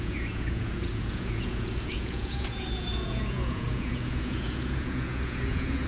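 Outdoor ambience: a steady low rumble with a few short, faint bird chirps scattered through it.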